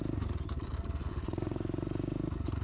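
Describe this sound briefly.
125cc single-cylinder four-stroke pit bike engine running hard while being ridden on a dirt trail.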